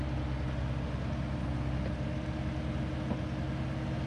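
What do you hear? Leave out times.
Diesel engine of a Caterpillar mini excavator idling with a steady hum.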